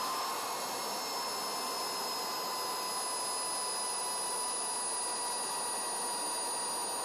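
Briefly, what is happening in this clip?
Homemade miniature turbojet engine running with a steady high whine over a loud rush of exhaust.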